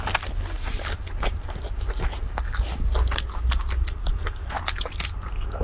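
Close-miked mouth sounds of a person chewing food: a rapid, irregular run of small wet crackles and crunches.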